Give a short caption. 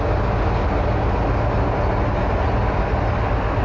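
Container ship passing close by, its engines and onboard machinery giving a steady deep drone with a constant hum.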